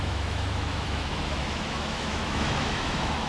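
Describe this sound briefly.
Road traffic on a city avenue: a steady wash of car tyres and engines going by.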